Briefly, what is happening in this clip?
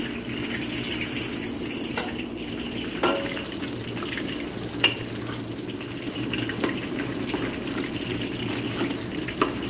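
Battered pieces deep-frying in hot oil in a stainless steel wok, a steady sizzle. A few sharp clicks come through it as a slotted spoon stirs the pieces against the wok.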